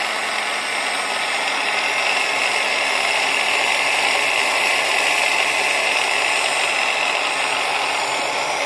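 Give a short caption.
Small electric motor of a Scalextric Ford Cosworth slot car, run straight off a 9-volt battery, whirring steadily with its wheels spinning freely in the air.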